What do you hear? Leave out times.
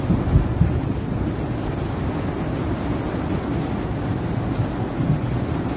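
Heavy rain pouring down on paved ground, a steady loud hiss.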